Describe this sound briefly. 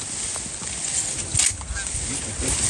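Canada geese honking faintly.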